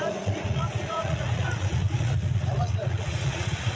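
A small farm tractor's engine running close by, a low rumble that swells from about half a second in, under the scattered voices of a large crowd.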